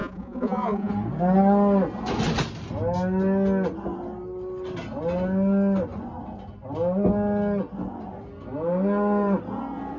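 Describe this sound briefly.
Cattle mooing again and again.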